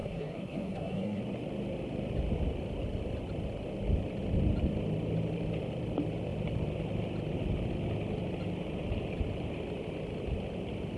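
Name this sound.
engine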